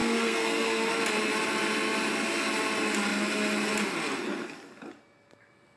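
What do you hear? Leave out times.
Electric mixer grinder with a small steel jar grinding sugar and cardamom.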